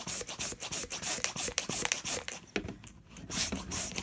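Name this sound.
air pump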